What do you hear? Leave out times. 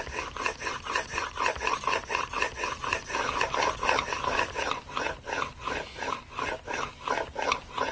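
Block plane blade in a honing guide being pushed back and forth on a wet waterstone.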